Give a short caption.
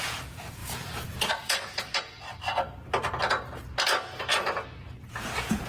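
Bolt being worked in to mount a steel winch bumper to the frame.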